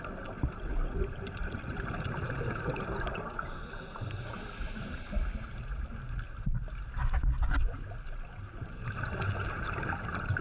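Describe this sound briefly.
Scuba regulator breathing heard underwater.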